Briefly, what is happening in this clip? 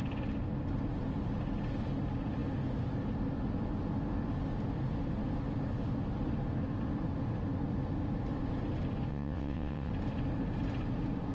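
Steady low road rumble of a camper van cruising at highway speed, engine and tyre noise heard from inside the cab.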